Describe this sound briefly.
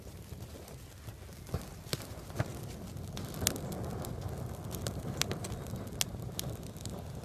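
Small kindling fire of dry twigs and tissue catching, with irregular sharp crackles and snaps over a low rustling of twigs being handled.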